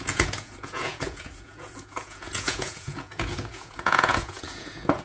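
Cardboard ready-meal box being prised open by hand: scattered scrapes and crinkles of card, with a louder rip about three and a half seconds in. The glued end flaps are stuck fast.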